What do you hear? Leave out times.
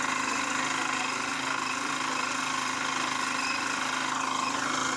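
Petrol-engined rail cutting saw running steadily at full speed, its disc grinding through a steel railway rail.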